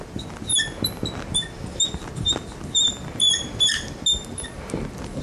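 A marker squeaking faintly on a glass lightboard as it writes: a quick, irregular series of short, high squeaks.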